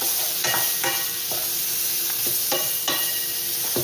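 Sliced beef kielbasa and red pepper sizzling in a frying pan while a wooden spatula stirs them, scraping and knocking against the pan about six times.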